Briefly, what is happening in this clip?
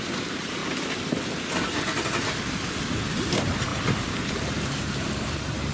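Water lapping and splashing around an African bull elephant swimming almost submerged, with scattered short splashes.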